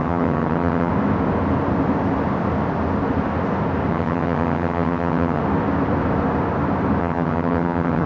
Kinsealy, Vent i Circulacio
Wind and Traffic
Leinster, Republic of Ireland